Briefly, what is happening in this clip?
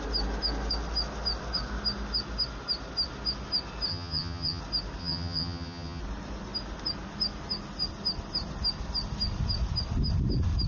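Zitting cisticola singing.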